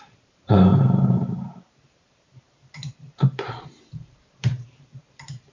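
A drawn-out spoken 'euh' about half a second in, then several faint, scattered clicks of a computer mouse in the last three seconds.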